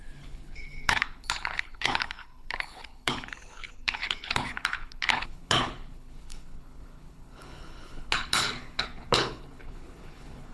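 Spoon scraping and clinking against a ceramic bowl of cream, a quick irregular run of sharp clinks and short scrapes starting about one and a half seconds in.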